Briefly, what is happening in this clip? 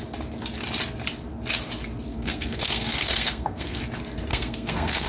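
A bare hand squeezing and kneading raw ground beef with egg, onion and bell pepper in a foil-lined pan. It makes irregular wet squelches and crackles.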